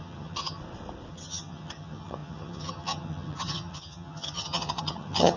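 Small scattered clicks and light ratcheting from a Shimano baitrunner spinning reel being handled and adjusted, with a quicker run of clicks about four and a half seconds in.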